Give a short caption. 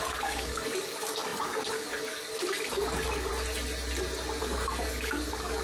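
Bathroom sink tap running into the basin while the face is rinsed.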